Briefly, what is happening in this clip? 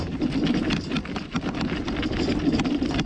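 Honda EB6500 generator being wheeled on its steel frame and wheels.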